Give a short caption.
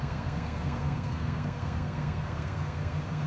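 Scania L94UB CNG bus's gas engine and driveline running on the road, heard from inside the passenger cabin.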